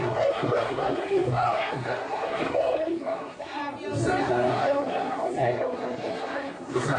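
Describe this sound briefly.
Many voices speaking at once, with a man's voice over a microphone and sound system, in a large room.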